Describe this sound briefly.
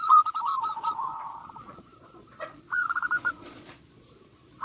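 Zebra doves calling: repeated bouts of rapid, high staccato cooing notes, some loud and others fainter, from more than one bird.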